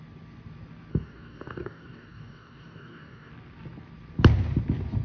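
Aerial firework shells bursting: a few scattered pops and small cracks at first, then a loud bang about four seconds in, followed by a quick run of crackling reports.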